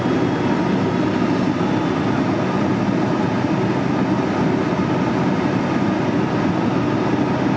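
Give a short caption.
Airliner cabin noise heard from a window seat during the approach: the steady, even rush of the jet engines and the airflow along the fuselage, with no change in level.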